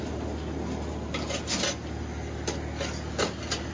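Ferry engine idling with a steady low drone, over a series of sharp clacks and knocks as rolling suitcases are wheeled across the deck.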